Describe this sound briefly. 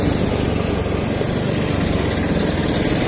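TVS NTorq scooter running at low speed in town traffic, slowing down; its small engine and the road noise make an even rumble.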